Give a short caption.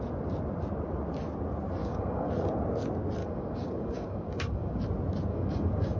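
Knife blade scraping the scales off a red drum: a fast run of short scraping clicks as the scales flick loose.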